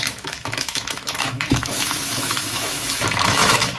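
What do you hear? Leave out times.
Dry brown rice grains pouring and rattling into plastic containers.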